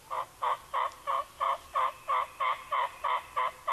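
A run of about thirteen turkey yelps, evenly spaced at about three a second, getting louder toward the end.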